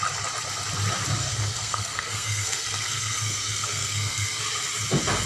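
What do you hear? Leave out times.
Poori deep-frying in hot oil: a steady sizzle with bubbling.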